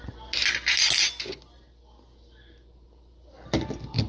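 A metal fork clinking and scraping in a glass jar of banana peppers for about a second, starting about half a second in, then a couple of sharp clicks near the end.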